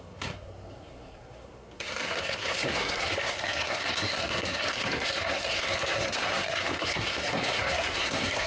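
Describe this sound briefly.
Wire whisk stirring ice cubes in a bowl.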